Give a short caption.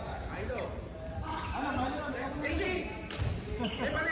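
People talking and calling out in a large sports hall.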